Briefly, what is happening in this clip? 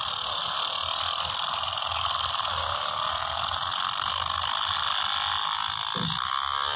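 The small electric motor and gearbox of a wire-powered DIY toy tractor running steadily while it pushes soil with its blade. The whine shifts in pitch now and then as the blade takes the load.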